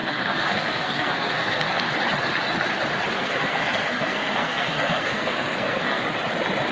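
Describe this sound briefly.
A shallow rocky stream running over stones.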